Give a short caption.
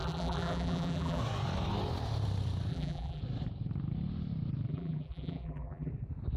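Enduro motorcycle engines on a dirt trail.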